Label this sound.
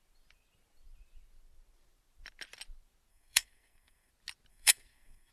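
pistol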